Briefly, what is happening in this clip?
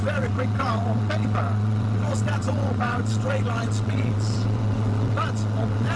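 The Innocenti Coupé's 1098 cc four-cylinder engine pulling the car under acceleration.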